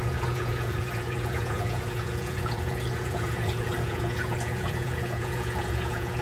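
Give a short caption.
Aquarium filter running: steady trickling water over a constant low electric hum.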